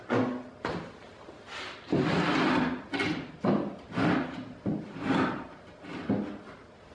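2x4 lumber knocking and scraping against the wooden frame as the pieces are fitted together: a string of irregular knocks, with a longer scrape about one and a half to two and a half seconds in.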